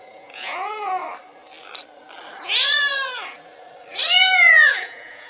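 Kitten meowing three times, about a second and a half apart, each meow rising and then falling in pitch: a kitten calling for its mother, asking for milk.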